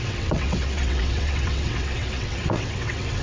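Blue catfish frying in hot oil: a steady sizzle over a low hum. Two sharp knocks cut through it, about half a second in and two and a half seconds in.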